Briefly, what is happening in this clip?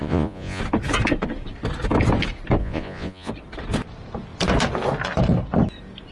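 Scattered clicks, clinks and knocks of hand tools and metal fittings being handled and tightened.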